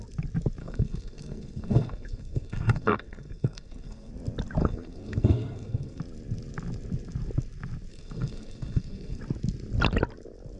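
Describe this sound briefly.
Underwater water noise: a steady low rumble and gurgle of water moving against the camera.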